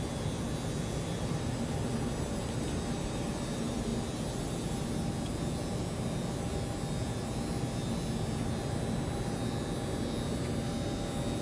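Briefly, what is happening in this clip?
Steady drone of an industrial shop floor.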